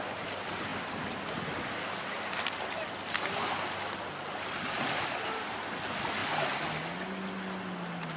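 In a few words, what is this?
ocean waves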